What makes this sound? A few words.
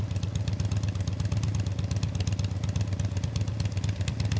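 motorcycle engine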